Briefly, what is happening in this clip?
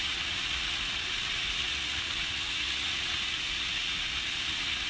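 Motorcycle running at a steady cruise, its engine hum under a steady rush of wind over the action-camera microphone.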